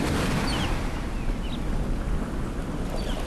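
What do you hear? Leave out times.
Ocean surf washing on a beach.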